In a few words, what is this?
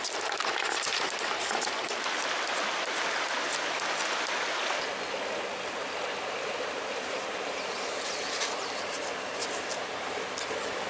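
hand saw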